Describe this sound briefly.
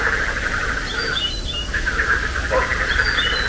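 Evening countryside chorus.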